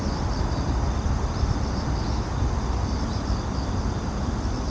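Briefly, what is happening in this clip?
Insects chirping in a steady, high-pitched pulsing chorus, over a constant low rumble.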